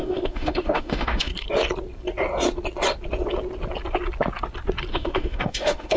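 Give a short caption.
Chewing and crunching of food, with a fork scraping and clicking against the serving tray as food is picked up.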